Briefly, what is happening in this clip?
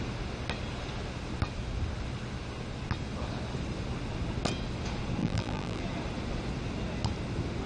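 Volleyball struck by players' hands and forearms during a beach volleyball rally: about seven sharp slaps at uneven intervals.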